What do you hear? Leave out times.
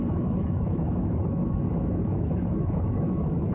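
Jet airliner's engines and rushing air heard inside the cabin during the climb after takeoff: a loud, steady, deep drone.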